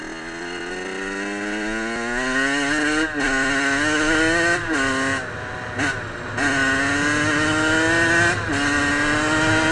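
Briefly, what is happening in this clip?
Kawasaki KX85 two-stroke dirt bike engine accelerating through the gears.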